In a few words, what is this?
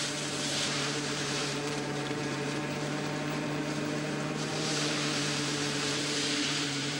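threshing machine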